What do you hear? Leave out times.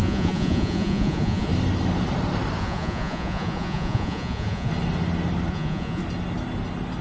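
Norfolk Southern coal train's hopper cars rolling past, steel wheels on the rails.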